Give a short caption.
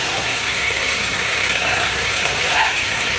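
Diesel engine of an Indo Power crane running steadily under load while it lifts an overturned coal tipper trailer back onto its wheels, with short calls from voices over it.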